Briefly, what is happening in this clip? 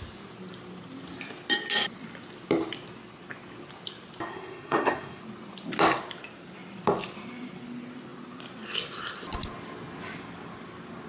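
Metal fork clinking and scraping against a ceramic bowl while eating pasta, in scattered separate strokes.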